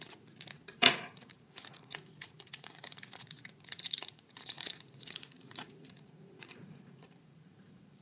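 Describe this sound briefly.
Thin clear plastic bag crinkling and tearing as it is pulled open by hand.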